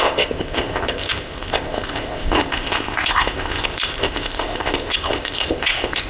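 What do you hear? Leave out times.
Close-up eating sounds.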